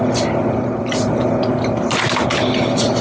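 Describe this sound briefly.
Typing on a computer keyboard: irregular runs of key clicks with short pauses between them, over a faint steady hum.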